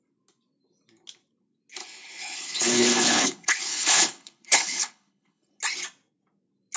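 A Mollar CIDR 20351 cordless impact driver drives a long screw into a wood block. It starts about one and a half seconds in with a run of about a second and a half that grows loudest near its end. Then it gives four short bursts about a second apart as the trigger is pulsed.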